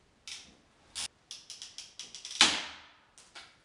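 Long-handled PEX clamp tool clicking as it is squeezed onto a fitting, then one sharp, loud snap about two and a half seconds in: the PEX clamp breaking right off.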